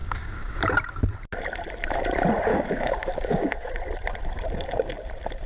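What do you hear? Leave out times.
Sea water heard through a submerged camera: muffled gurgling and bubbling.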